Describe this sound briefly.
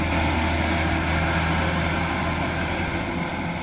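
Kubota DC-105X combine harvester running steadily under load, its diesel engine and threshing gear giving a continuous mechanical drone.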